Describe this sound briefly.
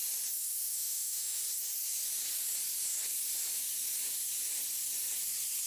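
Iwata Supernova spray gun spraying basecoat with compressed air.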